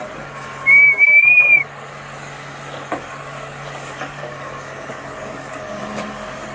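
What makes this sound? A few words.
whistle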